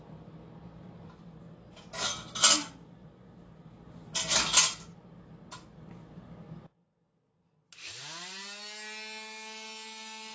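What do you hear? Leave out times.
Power tools working metal in several short runs: a motor whines up to speed and runs.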